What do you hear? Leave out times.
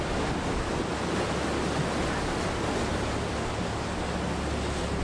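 Surf and wind buffeting the microphone, over the steady low drone of fishing boats' engines running through rough water.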